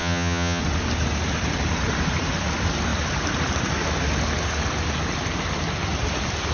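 Steady rush of running water at a koi pond, an even hiss with a low rumble beneath it.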